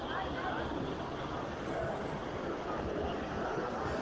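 Steady wash of small waves breaking on a sandy beach, with scattered voices of people nearby.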